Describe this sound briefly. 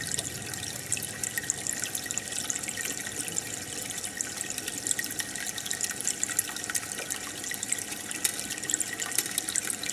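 Aquarium filter returning water into the tank, a steady trickling and bubbling with many tiny pops.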